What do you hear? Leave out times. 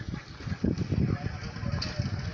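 Indistinct voices murmuring over irregular low rumbles and thumps on the microphone.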